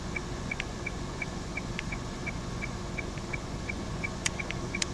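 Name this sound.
mechanical hum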